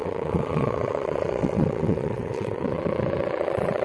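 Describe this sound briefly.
Kite sendaren, a bamboo-bow hummer with a plastic mika strip, droning steadily in the wind, its pitch wavering slowly up and down.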